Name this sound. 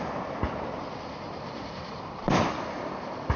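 fireworks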